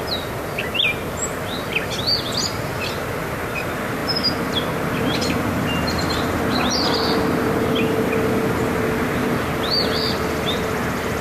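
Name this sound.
birds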